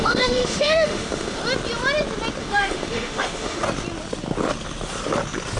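High-pitched voices of children calling out and chattering some way off, in short rising-and-falling cries, over the scraping strides of ice skates on ice.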